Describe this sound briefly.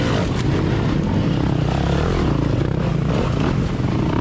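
Dirt bike engines revving hard and easing off in uneven bursts as the bikes pick their way through a rock garden, several overlapping.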